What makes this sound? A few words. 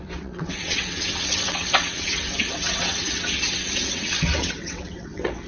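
water tap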